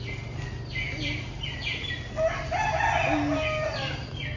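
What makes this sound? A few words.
rooster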